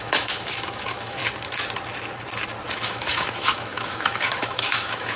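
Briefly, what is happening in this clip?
Samsung 970 Evo Plus SSD retail packaging being opened by hand: scattered sharp clicks, taps and rustles, over a steady low hum from the room's air conditioner and servers.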